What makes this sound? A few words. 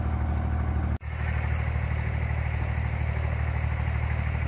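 boat engine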